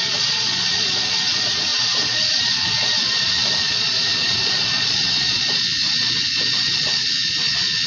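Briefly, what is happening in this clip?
LEGO EV3 robotic arm's electric motors and gear train running steadily, a high whine with hiss, as the arm lifts a can at full extension.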